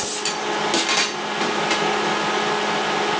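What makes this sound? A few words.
welding arc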